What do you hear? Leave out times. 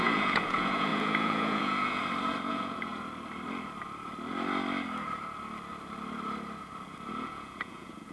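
2019 Honda CRF250 four-stroke single-cylinder motocross bike engine, heard close up, revving up and easing off in repeated swells while ridden on a dirt track. It grows steadily quieter as the bike slows, with a few light ticks.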